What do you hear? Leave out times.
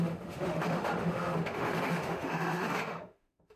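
Metal-framed chair being dragged.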